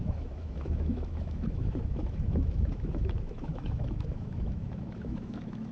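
Wind buffeting the microphone in a gusting low rumble, with small waves lapping against a bass boat's hull in light ticks and splashes. A faint steady low hum comes in near the end.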